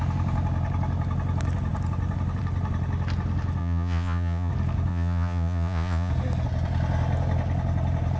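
Aston Martin DBX's twin-turbo V8 idling steadily through its exhaust, with a few light clicks over it.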